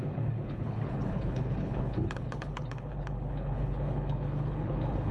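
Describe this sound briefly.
Semi truck's diesel engine running steadily, heard from inside the cab as the tractor-trailer turns at low speed.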